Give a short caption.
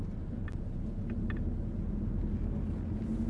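Steady engine and road rumble inside a moving car's cabin.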